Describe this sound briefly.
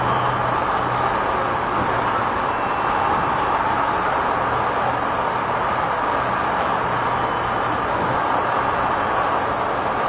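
Steady rushing background noise, with a few faint, short high chirps now and then.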